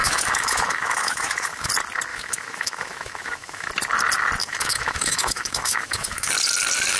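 Small wheeled maypole robots running on a concrete floor, sped up: a fast, jumbled clatter of clicks and rattles with a high hiss. It quietens for a few seconds and grows louder near the end.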